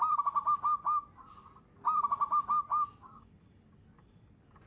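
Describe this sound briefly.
Zebra dove (perkutut) cooing.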